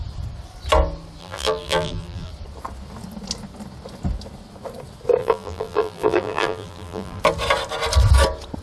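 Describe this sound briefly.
Old spin-on oil filter being unscrewed by a gloved hand: rubbing and scraping of the canister against its mount, with scattered clicks and knocks of handling.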